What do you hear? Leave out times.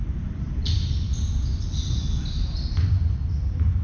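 Basketball game play on an indoor court.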